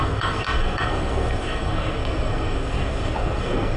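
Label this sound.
mixing bowl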